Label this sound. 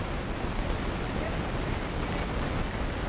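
background noise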